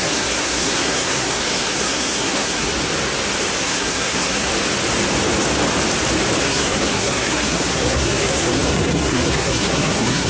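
Thunderstorm: steady heavy rain hissing with low thunder rumbling underneath, the rumble swelling in the second half.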